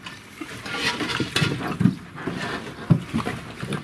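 Pigs, a sow and piglets, eating dry pellet feed from a trough: an irregular run of crunches and clicks as they chew and root through the pellets, with a few louder knocks.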